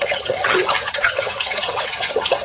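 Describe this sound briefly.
Water lapping and splashing faintly in a filled kitchen sink as ducklings paddle about in it: a quiet, steady wash of small splashes and drips.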